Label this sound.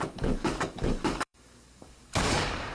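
bang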